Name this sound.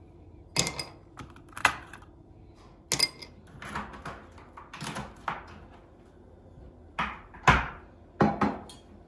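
ice cubes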